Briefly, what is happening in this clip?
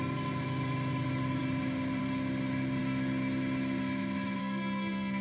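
Electric guitar played through an amplifier: one chord held and left to ring as a steady drone of several notes, without new strikes.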